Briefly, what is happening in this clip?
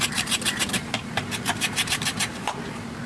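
Fresh coconut being grated by hand.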